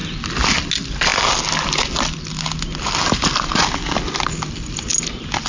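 A hand tool and fingers scraping and raking through gravelly dirt and broken glass, brick and metal scraps, giving a run of irregular scrapes, crunches and clicks. Two short high peeps come near the end.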